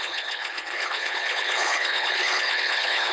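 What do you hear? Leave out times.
The small electric motors and gearboxes of toy tractors whir and buzz steadily under load, their pitch wavering as they strain to pull.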